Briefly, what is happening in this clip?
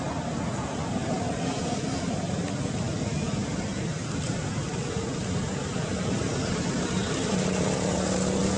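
Steady outdoor background noise.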